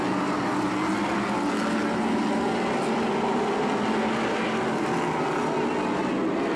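Several modified race cars' engines running hard at racing speed on an oval, blending into one steady, loud engine sound with no single car standing out.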